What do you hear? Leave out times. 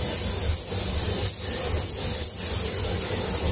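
Gravity-feed spray gun hissing as paint is sprayed onto a car body, with a few brief breaks as the trigger is let off between passes.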